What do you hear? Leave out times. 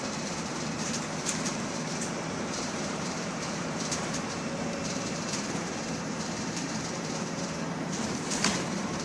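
Inside a MAN 18.240 single-deck bus on the move.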